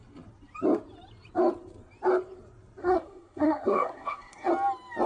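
A large dog barking repeatedly, about eight deep barks spaced well under a second apart. The barks come faster and more drawn-out near the end.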